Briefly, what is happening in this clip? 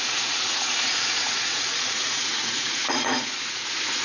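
Marinated chicken pieces sizzling in hot mustard oil in a kadhai as they go in one by one on top of the browning onions.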